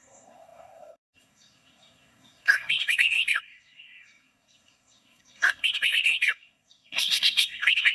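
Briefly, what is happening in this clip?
Red-whiskered bulbul singing.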